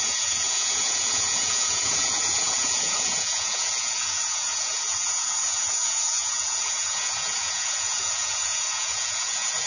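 Water jetting from a garden hose spray nozzle into a nearly full steel sap evaporator pan, a steady hiss of spray striking the water's surface.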